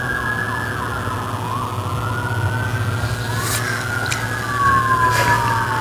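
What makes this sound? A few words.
siren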